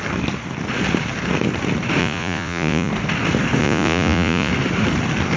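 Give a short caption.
Inline skate wheels rolling over asphalt, a steady rumble, with wind buffeting the microphone as the skater moves.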